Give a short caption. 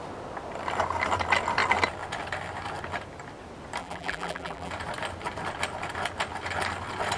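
Hand-cranked gear drill boring into a wooden log, its gears rattling and clicking as it is turned.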